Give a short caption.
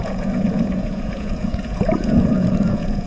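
Spinner dolphins calling underwater: several short whistles that slide in pitch, with faint clicks, over a steady low underwater rumble.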